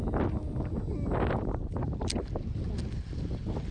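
Wind buffeting the microphone, a loud steady low rumble, with a few short clicks on top.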